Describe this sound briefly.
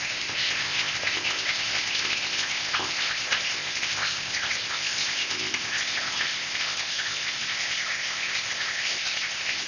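Chicken wings frying in oil in a wok.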